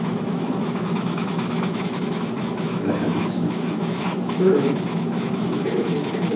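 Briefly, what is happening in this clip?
Paper blending stump rubbing over pencil shading on sketchbook paper: faint, repeated scratchy strokes as the graphite is smoothed and blended.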